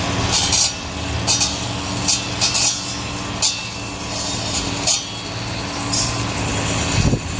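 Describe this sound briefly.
Diesel engine of a crawler excavator running steadily as it crawls up a ship's loading ramp, a low even hum, with brief high-pitched clinks scattered through it.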